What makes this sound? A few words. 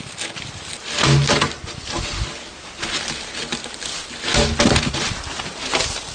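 logs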